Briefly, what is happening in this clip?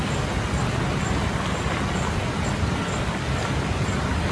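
Steady rush of water from the KLCC Park lake fountain's jets spraying and splashing back onto the lake surface.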